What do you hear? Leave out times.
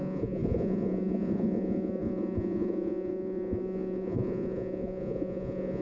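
Mazda RX-7 FC's 13B two-rotor rotary engine at race pace, heard inside the cabin.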